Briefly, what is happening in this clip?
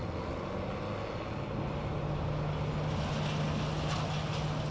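Diesel engine of harvest machinery running steadily under load, loud and continuous.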